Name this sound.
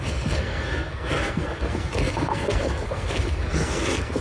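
footsteps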